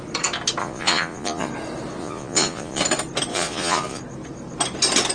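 Steel hand tools at work on a 1964 Harley-Davidson Sportster ironhead's cylinder head bolts: a socket wrench, sockets and extensions giving irregular metallic clicks and clinks.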